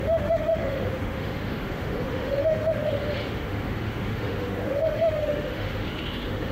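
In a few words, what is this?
dove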